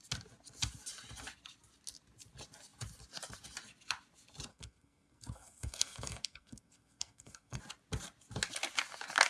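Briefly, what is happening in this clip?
A sheet of thin printed paper being folded and creased by hand on a wooden tabletop: on-and-off rustling and crisp creasing with small taps.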